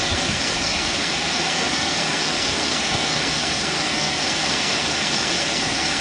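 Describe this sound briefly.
Steady outdoor background hiss with an insect chirping in a fast, even run of high-pitched pulses that pauses now and then. There are a few faint clicks.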